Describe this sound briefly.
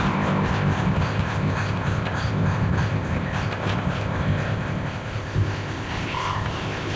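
S-gauge American Flyer FlyerChief Polar Express Berkshire locomotive running under power, its onboard sound system playing steam-locomotive sounds.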